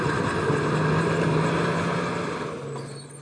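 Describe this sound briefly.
Heavy diesel engine of construction equipment working under load.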